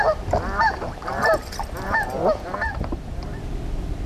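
A bird calling over and over in short curved calls, about three a second, that stop about two and a half seconds in, over a low steady rumble.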